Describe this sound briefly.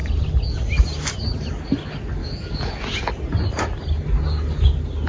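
Small birds chirping again and again in short, high notes, over a steady low rumble.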